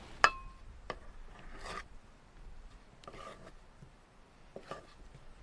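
Metal dough scraper working soft dough in an enamel bowl: a sharp clink with a brief ring as the metal strikes the bowl about half a second in, then several separate scraping strokes.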